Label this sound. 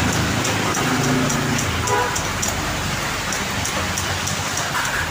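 oil can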